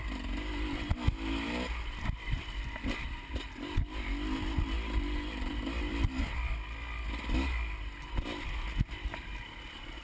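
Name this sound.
motorcycle engine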